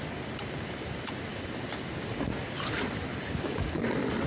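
Someone chewing a mouthful of crisp nashpati (Asian pear), with a few short, sharp crunches.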